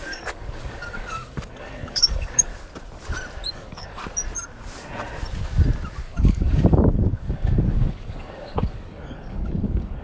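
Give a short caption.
A hiker's footsteps scuffing and clicking on sandstone.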